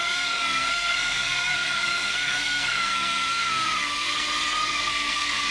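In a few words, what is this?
die grinder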